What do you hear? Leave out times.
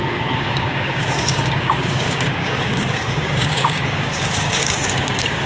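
Wet nylon cast net being handled and pulled over a concrete riverbank.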